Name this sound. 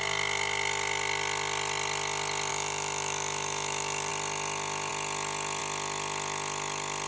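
espresso machine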